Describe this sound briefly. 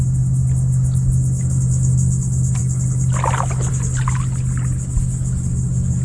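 Insects buzzing steadily from the mangroves in a high, even drone, over a steady low hum.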